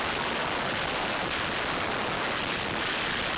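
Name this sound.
wind noise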